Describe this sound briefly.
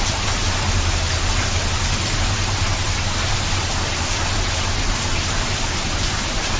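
Steady rain falling, an even hiss of many drops that keeps up without a break.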